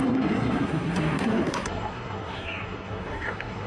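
Outdoor ambience with birds calling, including a short falling chirp about halfway through, over a low steady hum. A few sharp clicks come in the first couple of seconds.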